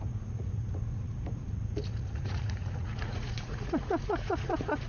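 Baitcasting reel's drag giving out line in a quick run of short, loud pulses, about seven a second, starting near the end, as a hooked fish pulls against it; faint scattered ticks before that.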